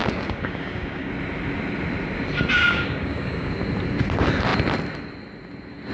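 A train passing through a railway station: a steady low rumble with a few sharp clacks of wheels over rail joints and a short high squeal near the middle.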